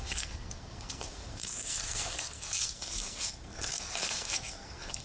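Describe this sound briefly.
Irregular crunching and scraping on dry trail ground, over a steady low rumble.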